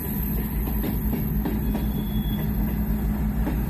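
Freight train passing at close range: coal hopper cars roll by with a steady low rumble and a hum, and scattered clicks from the wheels on the rails. Near the end a diesel locomotive draws alongside.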